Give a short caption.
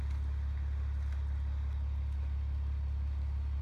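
Fish-stocking tanker truck running steadily as it pumps water and fish through its discharge pipe into a pond.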